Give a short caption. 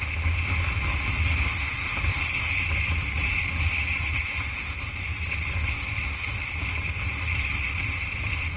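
Motorcycle riding steadily on a gravel road.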